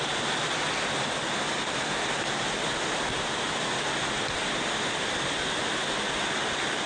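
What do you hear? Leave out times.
Even, unbroken rushing noise with no distinct knocks, tones or voices.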